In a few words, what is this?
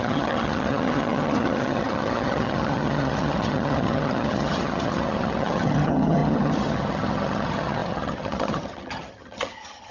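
backhoe engine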